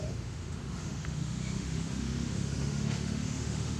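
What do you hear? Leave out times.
Steady low engine-like rumble, as from a motor running close by, with a few faint clicks over it.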